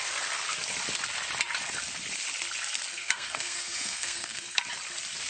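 Blanched, still-wet beef ribs sizzling steadily in hot oil in an iron wok as they are stir-fried, the water from blanching frying off. A spatula clacks sharply against the wok a few times.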